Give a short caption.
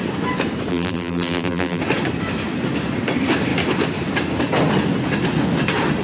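Escanaba & Lake Superior freight train's empty bulkhead log flatcars rolling past: a steady rumble of steel wheels on rail with irregular clicks and clanks over the joints.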